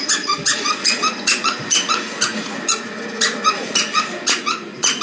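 Squeaky dog toy squeezed repeatedly by hand: a quick, even run of short high-pitched squeaks, about four a second, stopping shortly before the end.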